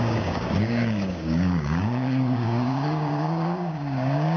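Nissan Bluebird rally car engine pulling hard through a gravel corner. Its pitch drops sharply and climbs again about one and a half seconds in, and dips again near the end as the driver comes off and back on the throttle, with gravel hissing under the tyres.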